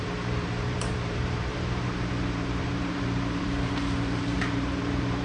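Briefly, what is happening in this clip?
Steady fan-like whir with a low hum underneath, broken by three faint clicks.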